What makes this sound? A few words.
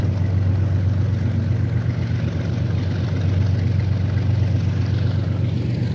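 train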